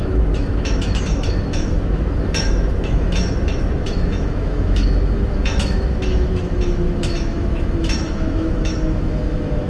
Vilnius, Lithuania, flagpoles
flagpoles at the National Opera Theatre